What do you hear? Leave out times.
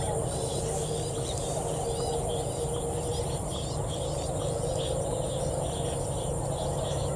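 Evening rice-paddy chorus of crickets and frogs: a steady high insect trill with rapid pulsed chirping, going on evenly throughout.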